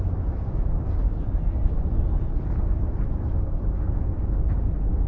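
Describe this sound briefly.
Wind buffeting the microphone: a heavy low rumble that swells and drops with the gusts.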